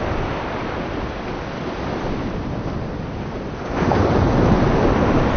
蒔裡海水浴場, Magong City - At the beach
At the beach, Windy, Sound of the waves
Zoom H6+Rode NT4